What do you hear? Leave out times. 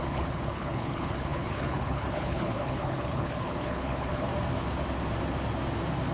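Steady running noise of a small passenger ride train, heard from its open passenger car: a low engine hum over an even rumble.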